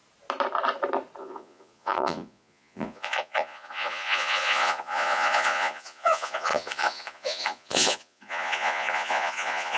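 Allen key turning a bolt in the chipboard top panel of an IKEA Kallax shelf unit: a few light clicks, then stretches of rough metal-on-wood scraping, with one sharp knock near the end.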